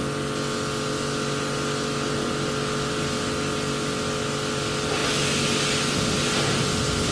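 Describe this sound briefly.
Electric pressure washer running: a steady motor-and-pump hum with the hiss of the water jet.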